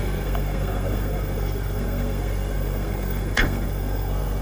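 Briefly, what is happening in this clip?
Three sharp clinks of a drinking glass and tray being handled.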